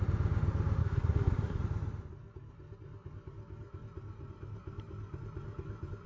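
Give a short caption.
2013 Victory Cross Country Tour's Freedom 106 V-twin engine idling steadily.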